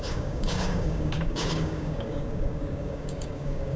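Clicks and short scroll-wheel rattles from a computer mouse as a browser window is scrolled, over a steady low hum. A few short bursts come in the first two seconds, then sharp single clicks near the end.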